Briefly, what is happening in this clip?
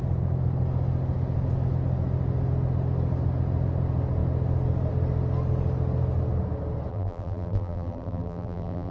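New Flyer XDE60 Xcelsior articulated hybrid bus with a Cummins ISL9 diesel, idling while stopped.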